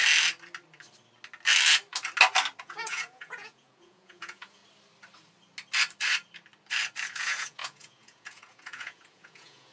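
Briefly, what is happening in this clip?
A small wooden box being handled and fitted together by hand: a series of short scraping and rubbing noises of wood with light clicks and knocks.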